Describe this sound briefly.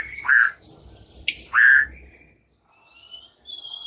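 White-rumped shama (murai batu) singing.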